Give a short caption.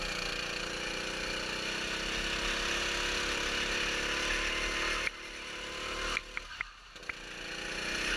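Go-kart engine running hard on the track, its pitch rising and falling with throttle through the corners, and the level dipping sharply for a moment several times.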